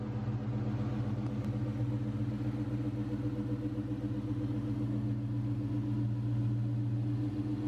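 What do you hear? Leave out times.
A 2004 Ford SVT Cobra's supercharged 4.6-litre DOHC V8 idling steadily.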